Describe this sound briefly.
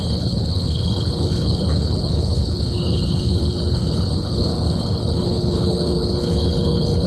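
Night ambience of crickets trilling steadily over a low constant hum.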